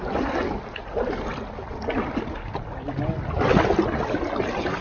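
Water lapping and sloshing around an inflatable raft, swelling louder for about a second near the end.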